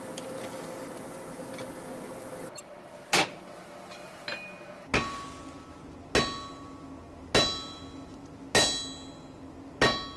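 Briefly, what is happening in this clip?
Hand hammer striking hot iron on an anvil, quick irregular blows.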